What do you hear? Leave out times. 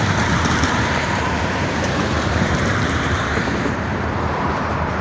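Road traffic.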